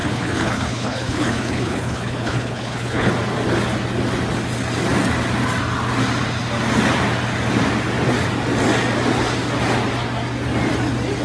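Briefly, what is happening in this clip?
Figure skate blades swishing and scraping on ice as a large group of skaters strides in unison.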